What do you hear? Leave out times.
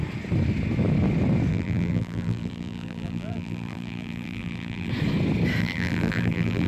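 Electric arc welding on steel: a steady rough crackling noise with a low rumble underneath.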